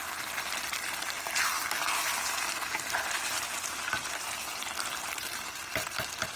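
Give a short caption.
Spaghetti in ground-beef tomato sauce sizzling and bubbling in a pot, slowly growing louder.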